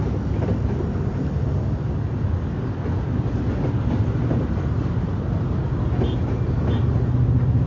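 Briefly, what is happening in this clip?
Paschim Superfast Express passenger coaches rolling past: a steady low rumble of wheels on rails, with a few sharp clicks.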